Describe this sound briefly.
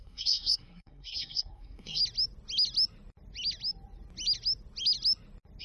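Lesser whistling ducks calling: a steady run of shrill, rising whistled notes in pairs.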